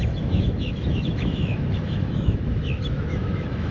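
Many short bird chirps and calls, several birds overlapping, over a steady low rumble of wind on the microphone.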